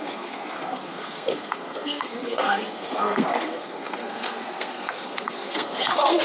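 Summer night ambience through an open window: a steady high chirring of crickets, with a few short sharp clicks and a faint voice about six seconds in.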